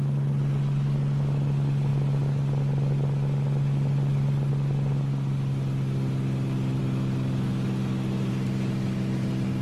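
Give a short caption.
Small high-wing light aircraft's engine and propeller droning steadily, heard from inside the cabin.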